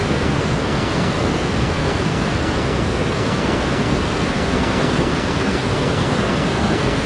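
Steady, loud rush of a mountain stream's water, the stream running high.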